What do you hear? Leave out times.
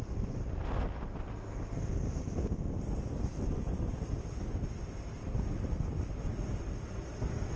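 Piaggio Beverly 200 scooter under way at cruising speed: the steady drone of its single-cylinder four-stroke engine under heavy wind rumble on the microphone.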